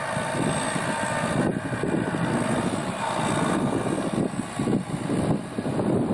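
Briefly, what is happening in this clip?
1997 John Deere 6400 tractor's four-cylinder diesel engine running steadily as the tractor drives.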